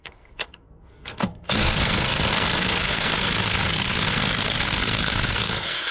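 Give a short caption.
Cordless drill with a socket spinning loosened lug nuts off a car wheel.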